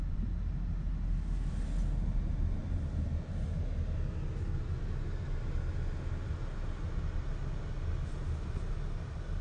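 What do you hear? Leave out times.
Steady low rumble of road and engine noise heard inside a moving car's cabin, with tyres running on a wet, slushy motorway.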